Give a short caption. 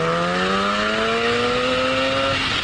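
Hirth two-stroke kart engine accelerating hard out of a corner.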